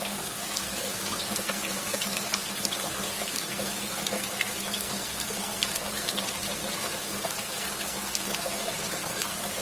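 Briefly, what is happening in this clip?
Fountain water splashing steadily into its basin.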